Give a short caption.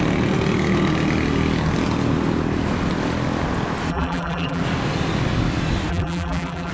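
Boeing 737 jet engines running loud on the runway, a steady heavy rumble and roar.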